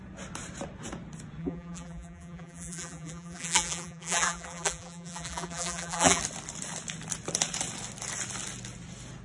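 Clear plastic shrink-wrap being slit with a small knife and peeled off a cardboard box. It crinkles and tears in irregular bursts, loudest in the middle.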